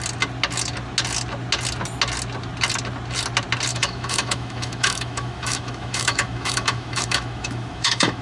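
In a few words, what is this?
hand tools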